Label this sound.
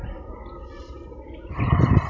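cast net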